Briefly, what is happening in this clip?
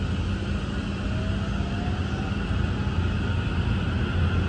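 Electric passenger train running through the station: a steady rumble with a faint rising motor whine, growing gradually louder.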